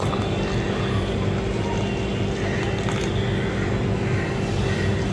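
Steady low machine hum with a few faint ticks.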